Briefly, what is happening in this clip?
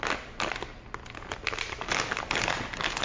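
A metallized plastic snack bag crinkling and crackling in irregular spurts as it is torn open by hand across the top.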